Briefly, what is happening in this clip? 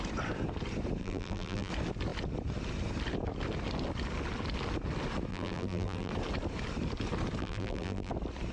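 Wind rushing over the microphone of a mountain bike riding a dirt trail, with tyre noise and frequent clicks and knocks from the bike over rough ground.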